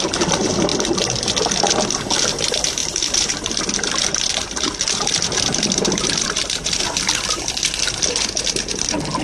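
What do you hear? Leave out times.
Underwater sound of the sea.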